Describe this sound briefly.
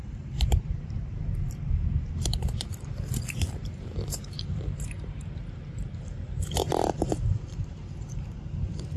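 Close-up macaque mouth sounds: scattered soft wet clicks and smacks over a low rumble.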